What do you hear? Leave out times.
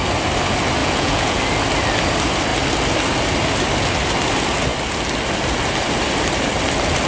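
Steady hiss of heavy rain mixed with the running of an Airbus A321neo's jet engines at low power as the airliner lines up on the wet runway.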